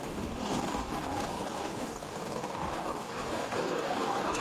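Longboard wheels rolling over a paved path, a steady rolling noise, with a person's running footsteps.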